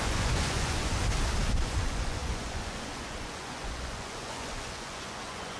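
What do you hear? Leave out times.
Strong wind gusting through the leafy crown of a broadleaf tree, the leaves rushing, with a low rumble in the strongest gusts.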